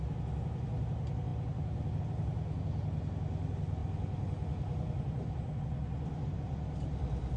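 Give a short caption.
Semi truck's diesel engine heard from inside the cab: a deep, steady drone that swells and eases several times as the truck pulls onto the freeway. A few scattered clicks sound over it.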